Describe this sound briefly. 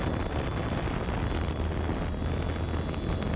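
DJI Phantom 2 quadcopter's motors and propellers running steadily in flight, heard from the camera mounted on it: a steady low hum with a faint high whine, mixed with wind buffeting the microphone.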